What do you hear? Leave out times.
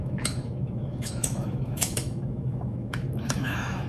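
Wet, close-up mouth sounds of eating saucy lobster: chewing and sucking and licking sauce off the fingers.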